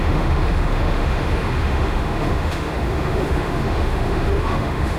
Arnulfspl., Regensburg, Deutschland - Mittagsstimmung am Arnulfsplatz
Stimmen, Strassengeräusche. Aufnahme aus dem Fenster eines Apartments im 4. Stock am Arnulfsplatz.
Regensburg, Germany, 31 May 2019, 16:22